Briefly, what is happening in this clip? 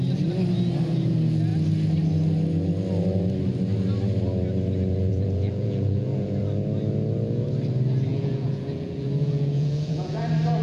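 Several small hatchback autocross cars racing together on a dirt track, their engines overlapping, revving and falling as they accelerate and lift between corners.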